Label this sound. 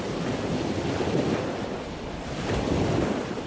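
wind and waves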